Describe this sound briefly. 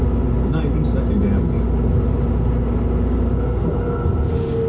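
Onboard sound of a 2007 New Flyer D40LFR diesel city bus under way: a steady engine and drivetrain drone with scattered rattles.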